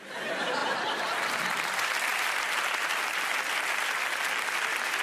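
Live audience applauding, swelling up within the first half-second and then holding steady.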